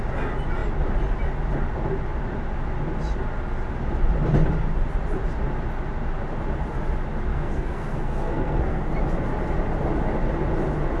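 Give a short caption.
Running noise of a Keisei AE100-series electric train heard from inside the passenger car: a steady low rumble of wheels and running gear on the rails.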